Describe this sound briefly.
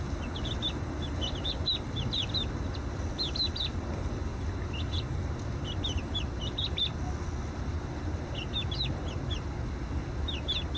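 Five-week-old chicks peeping: short, high cheeps that drop in pitch, coming in scattered runs of several at a time over a steady low background noise.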